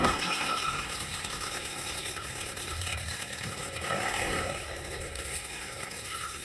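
An electric hose-skiving machine switches on just after the start and runs with a steady hum and whine. A rough scraping grind goes on as a hydraulic hose end is pushed into the spinning wheel to strip off its outer cover.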